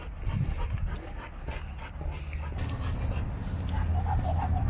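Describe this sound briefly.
A dog panting steadily on the lead, over a steady low rumble.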